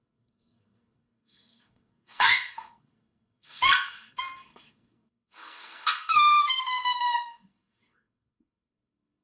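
A plastic drinking straw cut to a point and snipped down to a tiny stub, blown as a reed. It gives a few short, high squeaks, then a breathy push and a held squeal of about a second that sags slightly in pitch.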